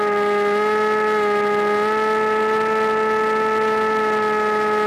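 AXN Floater-Jet RC plane's electric motor and pusher propeller, a steady whine picked up by the onboard camera. The pitch drops slightly at the start, then holds level.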